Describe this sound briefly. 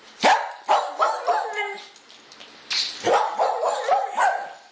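A dog yipping and barking in quick runs of four or five short, high calls, each run starting with a sharp bark.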